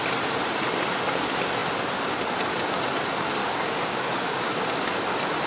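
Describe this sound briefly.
Steady rain, an even hiss of falling drops that does not change.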